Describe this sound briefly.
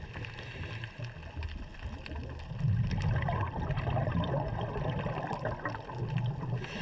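Scuba diver breathing through a regulator underwater.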